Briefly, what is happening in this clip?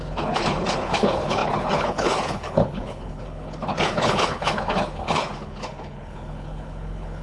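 Hyundai 55W-7 wheeled mini excavator's diesel engine running steadily, with several stretches of scraping and clattering as its steel bucket works through broken bricks and concrete rubble.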